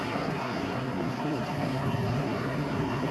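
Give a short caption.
Helicopter turbine engine and rotor running steadily while hovering, heard loud from the open cabin door.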